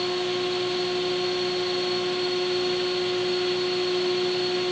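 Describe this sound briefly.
Steady electric motor hum of a shop machine running, with a constant whine at one pitch.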